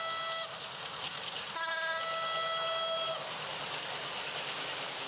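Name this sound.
train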